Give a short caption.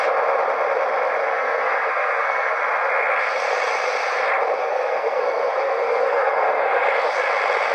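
Static hiss from a portable radio's speaker, with no station coming through. It is a steady rushing noise that grows brighter and duller a few times.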